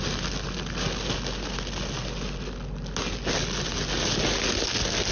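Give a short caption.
Crinkly plastic gift packaging being handled and pulled open, rustling and crackling almost without a break.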